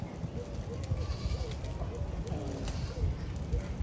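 Goats bleating, with short calls repeating, over wind rumbling on the microphone.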